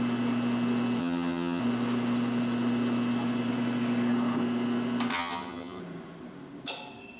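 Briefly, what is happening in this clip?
Drill press motor running with a steady hum while holes are bored into short pieces of 2x4, the bit now and then cutting into the wood.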